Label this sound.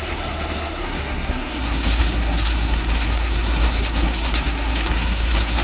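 diesel engine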